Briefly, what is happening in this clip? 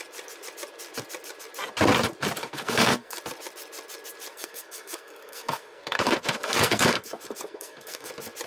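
Plastic chainsaw housings and parts being scrubbed and handled in a plastic tub: runs of quick brushing and scraping strokes, with a few louder clatters of parts being knocked and moved.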